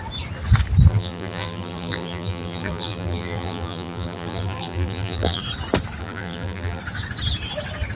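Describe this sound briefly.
Small birds chirping off and on, fairly faint, with scattered sharp clicks and a few low thumps.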